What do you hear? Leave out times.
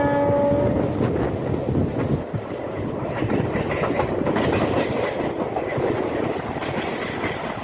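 Express passenger train running, heard from an open coach door: a steady rumble and rattle with the clatter of wheels over rail joints.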